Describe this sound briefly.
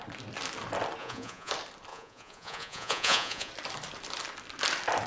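Plastic packets of craft sequins crinkling in short, irregular rustles as they are handled and opened.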